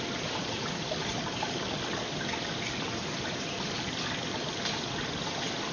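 Water trickling and babbling steadily, with small irregular splashes.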